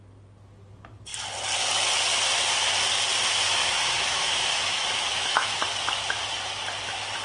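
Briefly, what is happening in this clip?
Kashmiri red chilli and turmeric paste, mixed in water, hitting hot oil in a kadhai and sizzling loudly.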